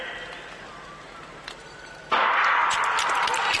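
A hushed speed-skating arena, then a starting pistol shot about two seconds in, followed at once by loud, steady crowd cheering with scattered sharp clicks.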